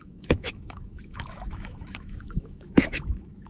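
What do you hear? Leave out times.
Kayak paddling.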